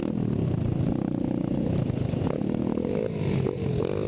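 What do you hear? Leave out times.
125cc pit bike engine running while ridden, its pitch rising and falling as the throttle is worked and gears change.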